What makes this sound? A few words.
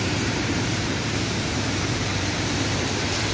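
rain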